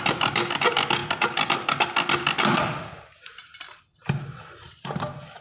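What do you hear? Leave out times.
Hacksaw cutting through a blue plastic water pipe with quick back-and-forth strokes.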